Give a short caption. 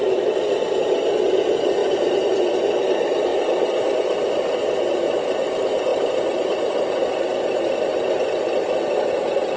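Radio-controlled CAT 953 track loader model running with a steady engine-like drone as it crawls up onto a lowboy trailer.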